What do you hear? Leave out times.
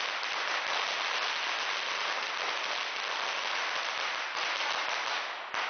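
A long string of red Chinese firecrackers going off nonstop, the bangs so rapid they blur into one loud, dense crackling rattle.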